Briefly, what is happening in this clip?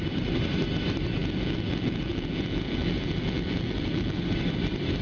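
Steady cabin noise of a Boeing 737-700 airliner in flight, heard from a window seat over the wing. It is a loud, even rumble of airflow and CFM56 jet engines, with several faint, steady whining tones from the engines above it.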